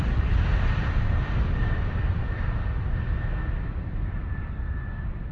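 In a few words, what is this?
airplane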